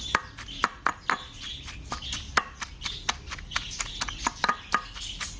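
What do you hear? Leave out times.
Stone pestle pounding sliced red onions in a stone mortar.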